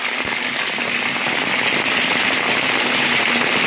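Heavy rain pouring onto a flooded brick-paved lane and standing water, a steady hiss that grows slightly louder, with a brief click about half a second in.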